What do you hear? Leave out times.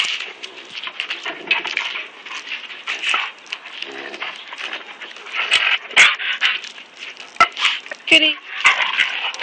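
A German Shepherd and a German Shepherd–Rottweiler mix play fighting, making noisy dog vocalizations in repeated bursts.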